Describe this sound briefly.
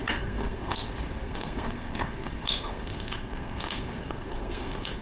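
Close-up chewing and crunching of flaky puff-pastry aloo patty, with sharp crackling bites at irregular moments.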